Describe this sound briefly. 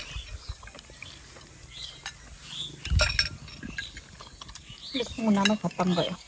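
Scattered clinks of utensils against dishes while people eat.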